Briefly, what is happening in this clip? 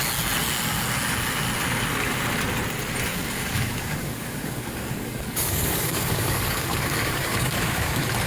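American Flyer S-gauge toy trains running on tinplate track: a steady rumble and rattle of wheels and motor.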